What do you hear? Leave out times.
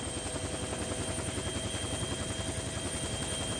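Helicopter in flight: a steady, rapid rotor chop with a steady engine whine over it.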